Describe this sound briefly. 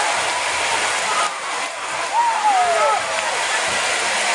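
Stadium crowd cheering, with many overlapping voices, shouts and whoops, as a football team runs out onto the field.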